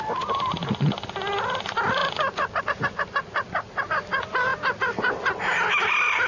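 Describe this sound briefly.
Chickens clucking close by in quick runs of short notes, broken by several long drawn-out calls from a rooster crowing.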